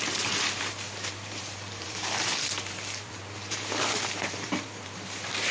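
Plastic wrapping crinkling and rustling in irregular bursts as a parcel wrapped in a black plastic bag and clear tape is pressed and pulled at by hand, loudest about two and a half seconds in.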